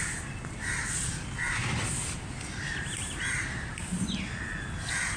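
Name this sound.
crow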